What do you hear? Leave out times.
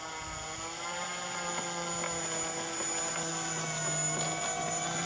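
The two engines of a radio-controlled B-25 Mitchell scale model run on the ground with their propellers turning. They make a steady droning hum whose pitch wavers slightly and which grows a little louder.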